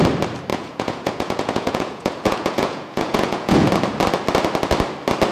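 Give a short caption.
A long string of castagnole firecrackers laid in a line along a paved street going off in a rapid, continuous crackle of bangs.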